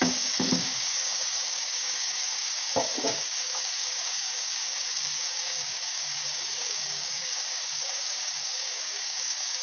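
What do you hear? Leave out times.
Chopped tomatoes, onions and bell peppers sizzling steadily as they fry in a nonstick frying pan, while a spatula stirs them, scraping and tapping against the pan in scattered short knocks.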